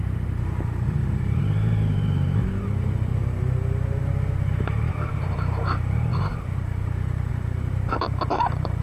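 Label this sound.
motorcycle engine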